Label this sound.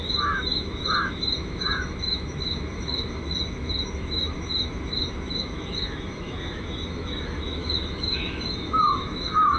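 owlet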